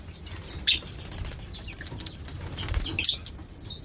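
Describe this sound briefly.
Lovebirds chirping.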